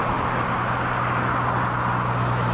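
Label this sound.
jet engine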